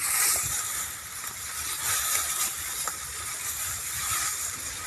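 Rustling of ripe rice stalks and leaves brushing together as someone pushes through the standing crop: an uneven, hissy swish that swells and fades, with a few faint snaps.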